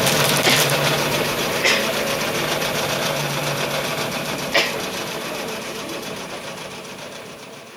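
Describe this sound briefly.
Long-arm quilting machine running steadily with a low hum, slowly fading out.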